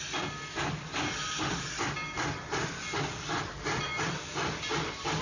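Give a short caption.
Narrow-gauge steam locomotive No. 190 pulling away with its train, exhaust chuffing in a steady rhythm with steam hissing.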